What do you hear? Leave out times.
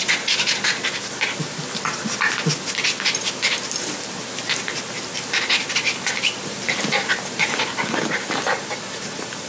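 Pomeranian puppy chewing and gnawing a rope-handled toy football.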